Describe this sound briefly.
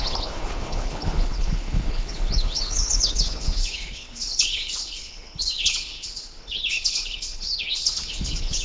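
Water splashing and dripping from a canoe paddle stroking through lake water, with birds singing.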